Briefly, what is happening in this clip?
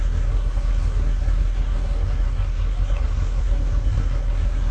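Steady low rumble of a car heard from inside its cabin.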